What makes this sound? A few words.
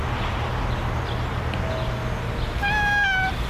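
cat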